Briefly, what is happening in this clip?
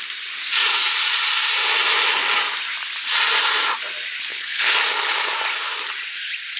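Water spraying from a garden hose, a hissing spray that comes in several louder bursts over a steady hiss.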